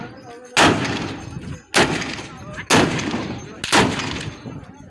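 Long-barrelled guns fired one after another: four shots about a second apart, each a sharp crack that trails off.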